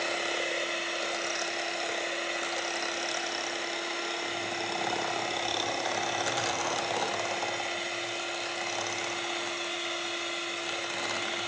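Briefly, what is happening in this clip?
Inalsa electric hand mixer running steadily with a constant motor hum, its twin beaters whipping instant coffee, sugar and hot water in a bowl toward a fluffy Dalgona foam.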